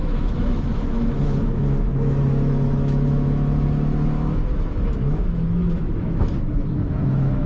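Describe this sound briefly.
Honda D-series four-cylinder engine heard from inside the Civic's cabin, pulling hard under acceleration with rising revs.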